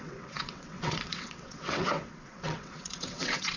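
Knife cutting raw chicken thigh meat away from the bone: a few faint, irregular wet crunches and scrapes, the loudest about halfway through.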